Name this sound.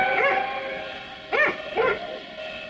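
dog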